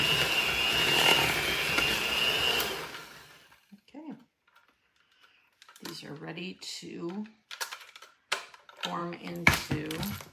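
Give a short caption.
Electric hand mixer running steadily, its beaters working crushed Oreos into cream cheese in a bowl, with a high motor whine.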